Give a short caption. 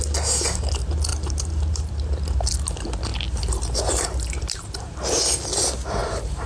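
Close-miked eating of pork knuckle: irregular wet bites, smacks and chewing of the skin and meat. A steady low hum sits underneath.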